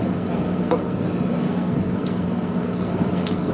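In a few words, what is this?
clicks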